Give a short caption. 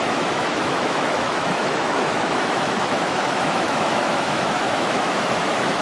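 Rocky creek rapids: water rushing steadily over stones in whitewater.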